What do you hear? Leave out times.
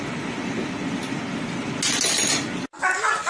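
Steady hum and hiss of room noise.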